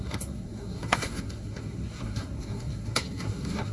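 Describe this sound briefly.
Small, irregular plastic clicks and taps from the parts of a Panasonic induction-heating rice cooker as they are handled and pressed into place by hand in its opened housing.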